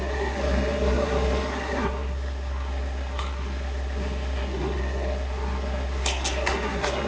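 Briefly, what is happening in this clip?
Mustang 2044 skid-steer loader's engine running steadily as it drives about.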